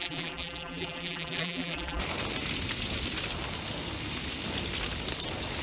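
A steady roar of burning flame, with fine crackling on top.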